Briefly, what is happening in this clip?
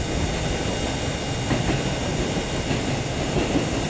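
JR 201 series electric train pulling into the station.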